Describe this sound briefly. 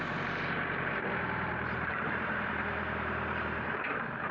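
Excavator's diesel engine running steadily, heard from the cab as the hydraulic boom works the bucket through canal mud.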